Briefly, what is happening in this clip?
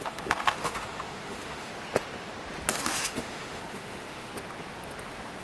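Outdoor ambience.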